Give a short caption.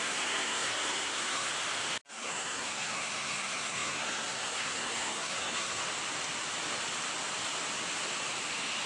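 Heavy rain pouring down in a steady dense hiss.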